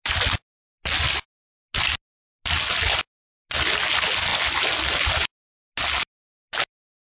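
Water falling from the rock face and splashing into a pool. It is heard in short patches of splashing noise that cut off abruptly, with a longer stretch from about three and a half seconds in.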